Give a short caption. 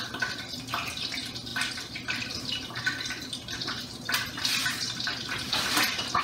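Breaded chicken cordon bleu rolls frying in olive oil in a skillet: a faint, steady sizzle with fine crackles.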